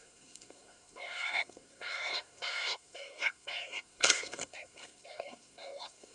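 A flock of wild geese honking in flight: a dozen or so short calls in quick succession, some sliding down or up in pitch, thinning out near the end. A little past the middle a brief cluster of sharp clicks, the loudest sound, cuts across the calls.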